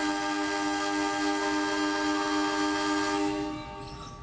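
Diesel locomotive's air horn sounding one long, loud chord of several tones, held steady and cutting off almost four seconds in. It is a train's horn signal given at the station platform by a locomotive standing ready to leave.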